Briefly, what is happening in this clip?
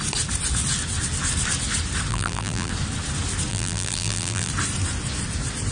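Sponge in a gloved hand scrubbing car window glass with acid rain remover: quick, rough rubbing strokes over glass still rough with acid rain water-spot deposits.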